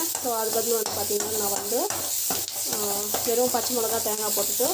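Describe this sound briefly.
Sliced onions frying and sizzling in oil in a pan while a spoon stirs them, scraping against the pan in repeated pitched strokes.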